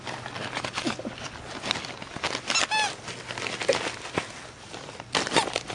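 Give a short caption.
Dog nosing and tearing into a paper-wrapped package, the paper crinkling and rustling in irregular bursts.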